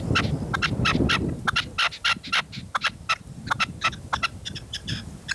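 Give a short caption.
Red-legged partridges calling, the hen's curicheo: a rapid run of short, sharp notes that goes on throughout.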